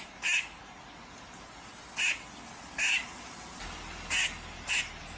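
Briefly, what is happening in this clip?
Gray squirrel calling: a string of short, sharp barks spaced irregularly.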